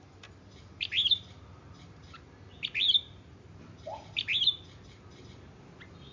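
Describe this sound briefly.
Red-whiskered bulbul calling.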